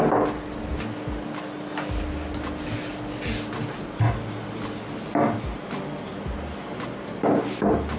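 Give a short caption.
Rolling pin rolling out puff pastry, knocking against the work surface in sharp single and double knocks, with a faint steady hum underneath.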